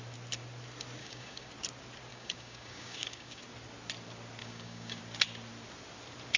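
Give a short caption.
Scattered light clicks and taps of a screwdriver and the plug's metal and plastic parts as a three-phase plug is taken apart and its wire leads removed, over a low steady hum.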